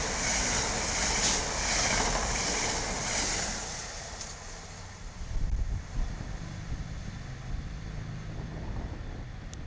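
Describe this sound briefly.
Amtrak passenger train approaching and passing through the station at speed.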